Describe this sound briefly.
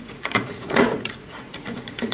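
Hand-cranked 3D-printed plastic polar bear and seal automaton running.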